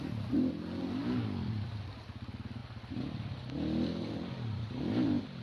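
Enduro dirt bike engine revving up and down again and again as it is ridden through a shallow rocky stream, with water splashing around the wheels.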